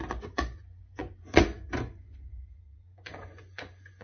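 Plastic clicks and clacks of a cassette being loaded into a Tascam 244 Portastudio's cassette well, with one loud snap about one and a half seconds in, over a low steady hum. Near the end the transport keys clunk down and the running tape's hiss begins.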